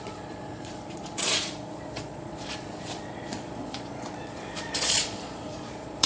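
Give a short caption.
Hand tool scraping and tapping hardened plaster off a window grill: irregular short taps with a few longer scraping strokes, over a faint steady hum.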